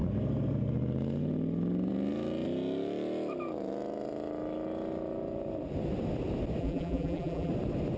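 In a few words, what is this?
car engine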